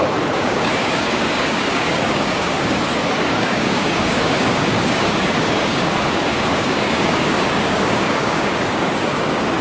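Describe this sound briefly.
Rough sea surf breaking on a beach: a steady rushing wash of waves.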